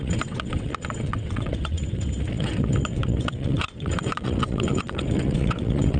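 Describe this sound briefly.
Mountain bike riding fast over a rough forest trail: irregular clicks, knocks and rattles from the bike over roots and stones.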